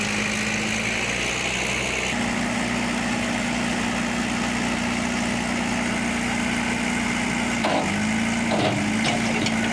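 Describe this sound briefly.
Mahindra tractor's diesel engine labouring steadily as it hauls a loaded trailer through deep mud, its pitch wavering up and down with the load.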